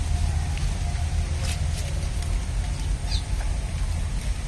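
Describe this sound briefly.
Outdoor background with a steady low rumble, faint bird calls and a few short sharp clicks.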